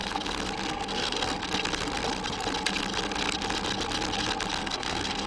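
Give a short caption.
Bicycle rolling along a dirt forest track: a steady mechanical whirr with fine rattling from the ride.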